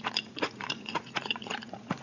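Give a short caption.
Close-miked chewing of fresh mozzarella and tomato slices in balsamic dressing: wet mouth clicks and smacks in bunches, with quieter stretches between. A steady low hum sits underneath.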